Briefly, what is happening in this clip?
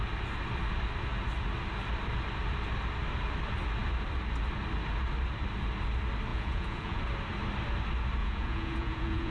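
Airbus A220 taxiing on its Pratt & Whitney PW1500G geared turbofans, a steady rumble with a deep low end.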